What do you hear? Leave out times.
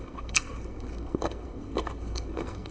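Close-miked chewing of bakso meatballs with crunchy cartilage, with a few sharp crunches scattered through.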